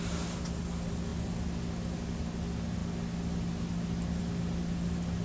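Steady low hum with a low rumble beneath it, unchanging throughout.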